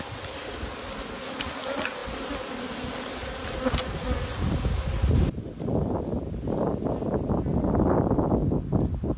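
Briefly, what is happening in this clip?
Honeybees buzzing around an open hive in a steady hum, with low rumbles on the microphone now and then.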